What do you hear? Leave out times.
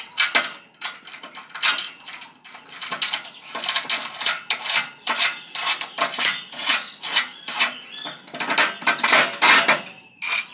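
Steel nuts and washers clicking and rattling as they are spun by hand onto threaded bolts: a rapid run of small metallic ticks, densest and loudest in the first two-thirds.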